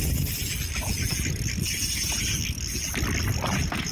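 Wind rumbling on the microphone and water lapping against a small boat's hull, with a few faint clicks, louder for the first half second.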